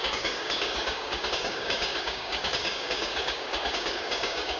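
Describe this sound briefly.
TEP70 diesel locomotive passing at about 80 km/h.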